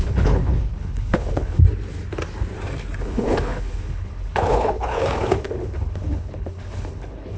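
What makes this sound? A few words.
cat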